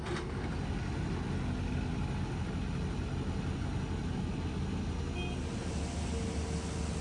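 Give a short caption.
Excavator's diesel engine running steadily under work, with several sharp clanks and knocks of the bucket and machine.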